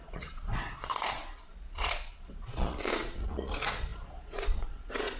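A person chewing raw broccoli, crisp crunches coming irregularly about one or two a second.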